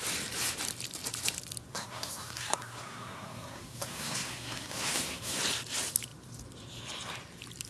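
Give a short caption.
Muck boots squelching and sloshing through a muddy puddle: irregular wet, sucking mud sounds and splashes, with a few sharp clicks.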